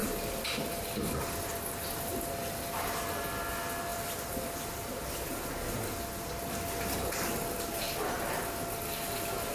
Cardano Street, Pavia, Italy - woman stealing the recorder...
this is more a socially-oriented testimony than a field recording. Might be off-topic but worth the case to post it here, as representative of social environment. Originally intended to record sounds of the street, the recorder was put on a window sill at ground floor. I was standing few meters away. An old woman passes by and intentionally puts the recorder in her pocket. When asked to give it back she justified with meaningless responses "is it a phone?" " ah... interesting thing" and heads away qietly. I was intentionally keeping quiet to understand her reactions.
29 October 2012